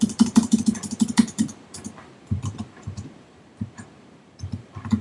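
Typing on a computer keyboard: a quick run of keystrokes for the first second and a half or so, then slower, scattered key presses.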